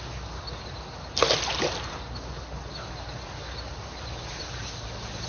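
A short splash about a second in as a released largemouth bass drops back into the river water.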